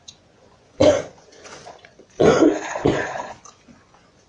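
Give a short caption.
A person coughing.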